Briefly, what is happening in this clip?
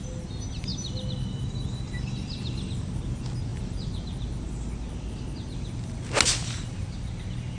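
A golf club striking a golf ball off the tee.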